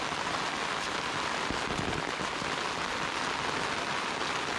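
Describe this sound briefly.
Steady rain falling on an umbrella held close overhead.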